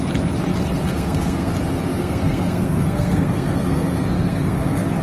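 A steady low mechanical hum that holds an even level throughout.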